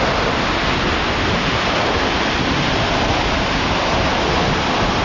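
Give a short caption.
Wind rushing over a handheld GoPro's microphone as the bicycle rolls along, mixed with sea surf washing below.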